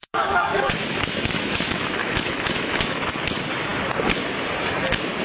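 Gunfire: about a dozen sharp shots cracking out at irregular intervals, over a dense background of shouting and street noise.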